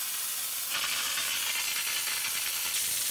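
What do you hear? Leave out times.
Trigger steam gun of a 12-bar LPG-fired steam car washer blasting a continuous jet of steam, a loud steady hiss, while the steam is turned from its wettest to its driest setting.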